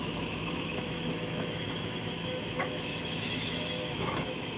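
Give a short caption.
JCB JS200SC excavator's diesel engine running under working load as the machine slews and digs, with a steady whine that wavers in pitch now and then and a few short knocks.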